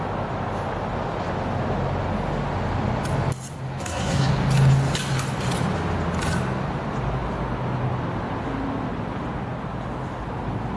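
Steady background rumble with a low hum. Between about three and a half and six and a half seconds in comes a quick run of sharp clicks and clinks: rapier and dagger blades striking each other in a bout.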